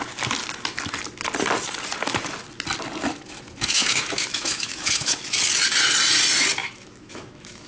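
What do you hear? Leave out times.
Trading-card packs and plastic wrapping crinkling and rustling as packs are pulled from a box and stacked.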